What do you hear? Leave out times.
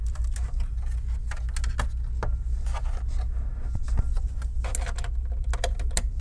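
Irregular small clicks, rattles and scrapes of hands working cables, connectors and parts on the metal chassis of a disassembled all-in-one computer, over a steady low hum.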